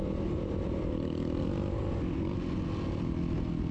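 Motorcycle engine running loudly and steadily, with no clear rise or fall in revs.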